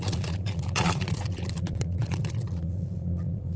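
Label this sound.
stirring pan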